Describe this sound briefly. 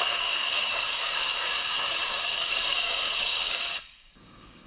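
Compressed-air blow gun blasting a steady, loud hiss at the freshly welded and ground rocker panel seam, clearing off dust.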